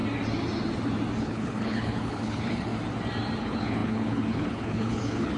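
JR East E233 series electric train standing at the platform with its doors closed, giving a steady low hum.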